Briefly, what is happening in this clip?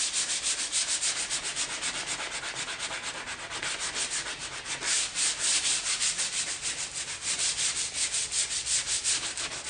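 Sandpaper rubbed by hand over a plastic kayak hull in quick, even back-and-forth strokes, scuffing the gloss off the gouged keel to rough it up before a patch goes on.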